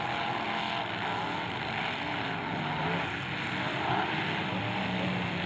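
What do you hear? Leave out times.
Several demolition derby cars' engines running and revving at once, their pitches rising and falling over each other as the cars accelerate and push into one another.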